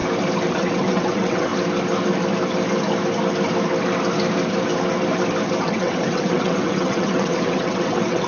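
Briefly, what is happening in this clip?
Steady aquarium water noise: air-stone bubble streams and filter water bubbling, with a constant hum underneath.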